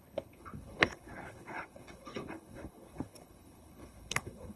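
Homemade slime and its plastic container being handled on a table: irregular sharp clicks and taps, about a dozen, the loudest near the start and about a second in.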